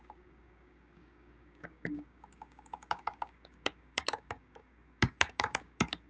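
Typing on a computer keyboard: a run of quiet key clicks, sparse at first and coming thick and fast from about one and a half seconds in.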